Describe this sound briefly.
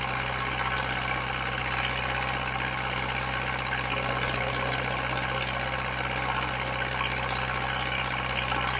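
Zetor 7011 tractor's 3.6-litre four-cylinder diesel running at a steady speed while the tractor drives slowly, heard from the driver's seat beside the exhaust stack.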